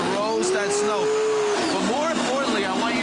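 Earthwise 12-amp corded electric snow shovel running with a steady motor whine while it throws heavy, slushy fake snow. The pitch sags a few times under the load and recovers.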